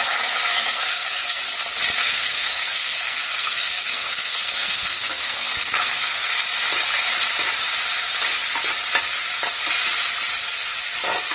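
Sliced red onions sizzling in hot oil in a clay pot. The frying hiss starts suddenly as they drop in and keeps on steadily while a metal spatula stirs them, with a few light knocks against the pot.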